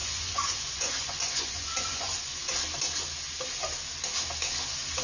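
Metal spatula scraping and knocking against a metal kadai while stirring potatoes and masala frying in oil, at the stage of frying the masala down as it starts to stick to the pan. Irregular sharp scrapes about twice a second over a steady sizzle and a low hum.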